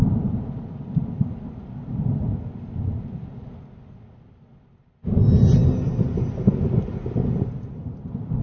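Thunder rumbling over steady rain. The rumbling fades away over several seconds to near silence, then a sudden sharp crack of thunder a little past the middle sets off loud rumbling again.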